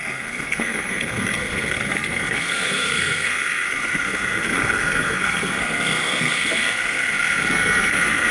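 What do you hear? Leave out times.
Scuba divers' regulator breathing and exhaled bubbles heard underwater through a sealed camera housing: a steady muffled rushing and gurgling.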